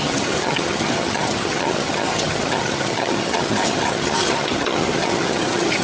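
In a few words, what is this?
ticks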